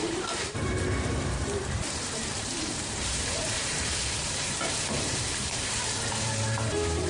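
Mussels in an onion masala sizzling as they fry in a metal kadai, stirred with a perforated metal spatula that scrapes and clicks against the pan now and then.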